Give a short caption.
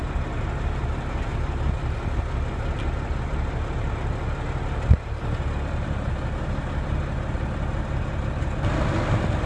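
Heavy vehicle engine running steadily with a low drone.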